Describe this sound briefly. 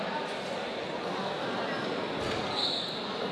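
Live game sound of a basketball game in a large gym: the ball bouncing on the court amid crowd chatter and voices, with a hall echo.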